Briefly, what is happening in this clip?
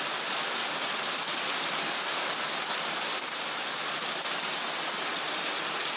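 Heavy tropical downpour: a steady, even rush of rain.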